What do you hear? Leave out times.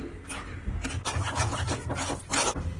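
Steel spoon scraping against the pan while stirring a thick, thickening rice mixture, in many short irregular strokes over a low steady rumble.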